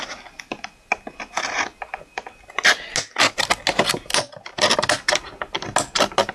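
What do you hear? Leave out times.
Small scissors working at a clear plastic blister tray, the plastic crackling.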